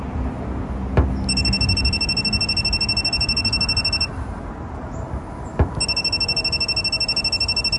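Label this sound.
induction heater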